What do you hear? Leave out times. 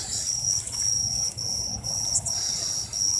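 A cricket trilling.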